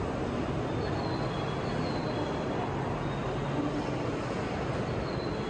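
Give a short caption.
Train running with a steady rumble and rolling noise, with a few faint, brief high squeals from the wheels.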